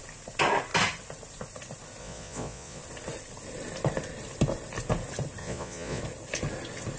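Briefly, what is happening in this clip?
Langos dough deep-frying in hot oil in a stainless steel pot: a steady sizzle full of fine crackling.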